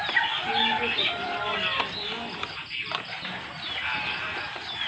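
Chickens clucking and birds chirping in the background, many short rising and falling calls, over faint scraping and tapping of a fork stirring pancake batter in a bowl.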